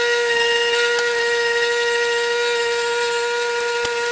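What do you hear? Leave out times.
Delta bench grinder running with a wire wheel, a steady whine, while a rusty C-clamp's screw and frame are held against the spinning wire to brush off rust. A couple of faint clicks sound as the part is handled.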